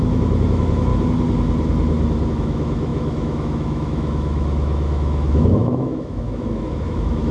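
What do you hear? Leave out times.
Exhaust of a 2012 Ford Mustang GT's 5.0 L V8 through new Roush axle-back mufflers and a Ford Performance X-pipe.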